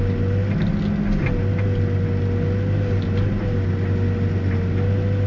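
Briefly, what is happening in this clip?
Backhoe loader's diesel engine running steadily, heard from inside the cab while the backhoe arm digs.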